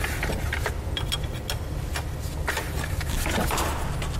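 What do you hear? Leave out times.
Scattered light metallic clicks and taps of a wrench and gloved hands working the fuel line fittings on a high-pressure fuel pump.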